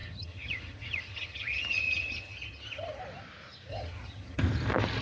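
Birds calling: short sliding whistles, one held note about two seconds in, and a few lower sliding calls after it. Near the end a louder steady hiss starts suddenly, with a single sharp knock.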